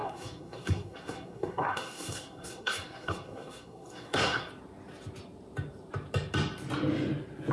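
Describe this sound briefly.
A spatula scraping down the inside of a Thermomix's stainless-steel mixing bowl, with the lid and bowl being handled. Scattered knocks and clunks come with faint scraping between them.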